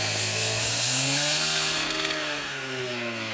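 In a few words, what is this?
cut-off saw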